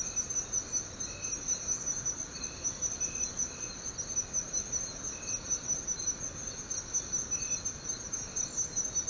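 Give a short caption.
Insects chirring: a steady, high, fast-pulsing trill that never breaks.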